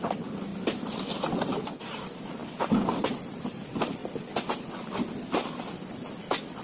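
A steady high-pitched buzz of insects runs under irregular thuds and sharp knocks as oil palm fruit bunches are handled and tossed into a pickup truck's bed. The loudest knock comes near the end.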